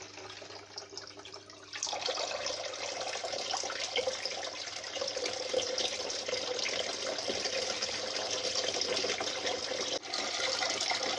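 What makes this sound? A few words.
fountain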